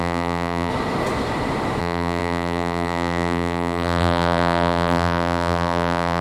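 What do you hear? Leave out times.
CNC sheet-metal folding machine running: a steady mechanical drone with a thin high whine.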